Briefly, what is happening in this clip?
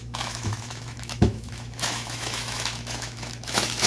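Clear plastic packaging bags crinkling and rustling in irregular handfuls as curly hair bundles are pulled out of them.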